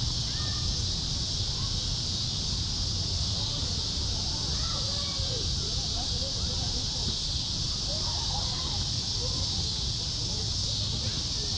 Burning Bush Park Cicada Swarm
Cicada in the suburbs of Chicago, swarming. Summer 2011. Mt. Prospect, IL, insects, park, soccer game, cars, traffic